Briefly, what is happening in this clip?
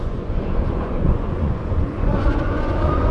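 Wind rumbling on the microphone of an electric scooter riding along the street.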